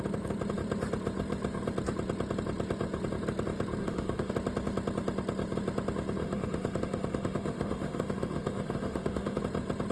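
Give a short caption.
1991 Honda EZ90 Cub minibike engine started from cold: two sharp clicks.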